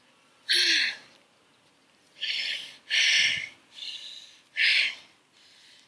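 A woman breathing hard after exercise: about six heavy, hissy exhalations and sighs a second or so apart, the first one voiced with a falling pitch.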